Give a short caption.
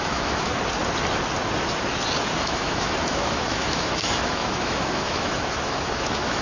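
Steady rain falling, an even hiss with a few sharper, louder drip clicks now and then.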